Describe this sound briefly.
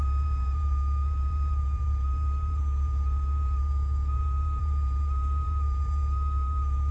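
Heavy rotator tow truck's diesel engine running steadily while its hydraulics lift a semi tractor, with a steady high whine over the low engine rumble.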